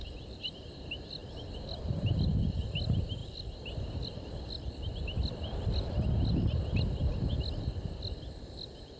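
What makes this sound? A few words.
cricket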